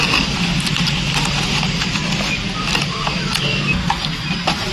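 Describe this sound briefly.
Plastic yogurt cups being handled and set down on a small wooden table: scattered light clicks and taps at irregular moments, about a dozen in all.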